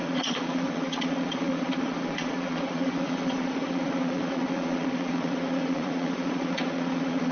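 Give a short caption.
Ratchet wrench clicking in short irregular runs as the bolts of a steel front differential skid plate are worked.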